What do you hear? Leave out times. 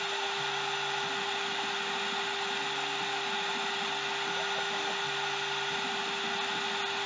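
Spindle of a small CNC engraving machine running with a steady whine while a V-shaped engraving bit cuts lettering into stainless steel.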